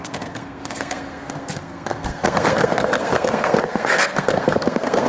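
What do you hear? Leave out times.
Skateboard wheels rolling over paving tiles, with a rough noise and rapid clicking as they cross the joints.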